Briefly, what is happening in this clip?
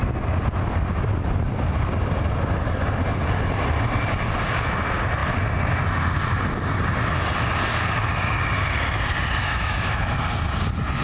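Airbus A319-112's CFM56 jet engines running in reverse thrust as the airliner rolls out on the runway after touchdown: a steady heavy rumble.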